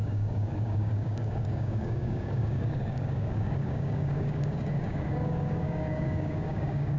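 Interior of a tram running along its rails: a steady rumble of wheels and running gear under a low electric hum that rises slightly in pitch partway through as the tram picks up speed.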